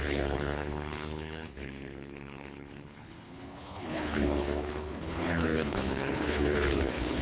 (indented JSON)
{
  "title": "Jacksons Ln, Scarborough, UK - gold cup 2022 ... twins practice ...",
  "date": "2022-09-16 10:59:00",
  "description": "the steve henshaw gold cup 2022 ... twins practice ... dpa 4060s clipped to bag to zoom h5 ...",
  "latitude": "54.27",
  "longitude": "-0.41",
  "altitude": "144",
  "timezone": "Europe/London"
}